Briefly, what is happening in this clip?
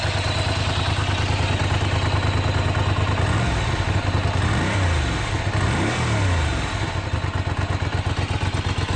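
Ducati Monster 400's air-cooled L-twin idling steadily through its stock exhaust.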